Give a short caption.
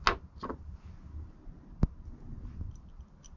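Small metal tools and bearing parts clicking and clattering as they are handled.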